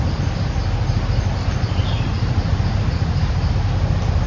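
Steady outdoor background noise: a low rumble with faint high insect buzzing, and a short bird chirp about one and a half seconds in.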